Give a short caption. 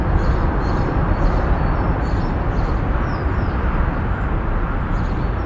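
City street ambience.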